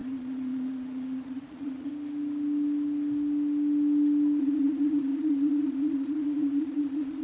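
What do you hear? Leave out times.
Steady sustained pure-tone drone.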